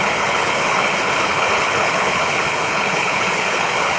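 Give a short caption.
Gomselmash Palesse 2U250A power unit working in the field with an Amazone planter: its engine runs steadily under load.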